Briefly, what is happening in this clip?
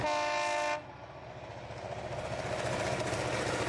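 Diesel-hauled passenger train of stainless-steel sleeping cars.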